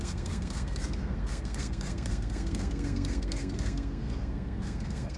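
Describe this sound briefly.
Hand trigger spray bottle squirting water onto the inside of a windshield, wetting the glass for tint film.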